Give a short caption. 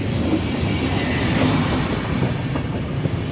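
SBB double-deck passenger coaches rolling slowly past close by with a steady rumble.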